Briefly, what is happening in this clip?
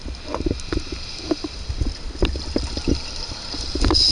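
Scuba diver breathing through a regulator underwater.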